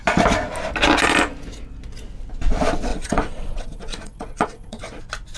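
Circuit-board panels of a Modal Craftsynth kit being handled and fitted together: scattered clicks and short scrapes, with a longer rattling scrape from about half a second to a second in.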